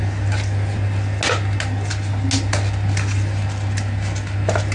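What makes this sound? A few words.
noodle cup lid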